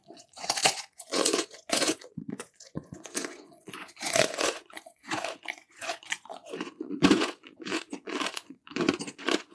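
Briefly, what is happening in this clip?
Close-miked eating sounds: a person chewing black-bean-sauce noodles and crunching crispy fried sweet and sour pork (tangsuyuk), a dense run of crackly bites and chews.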